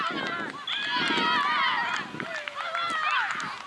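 Several high-pitched voices shouting and calling over one another, with no clear words, loudest from about a second in.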